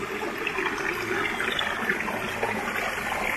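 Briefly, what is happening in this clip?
Small mountain stream running and trickling over rocks, a steady rush of water.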